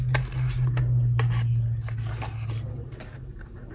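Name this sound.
scissors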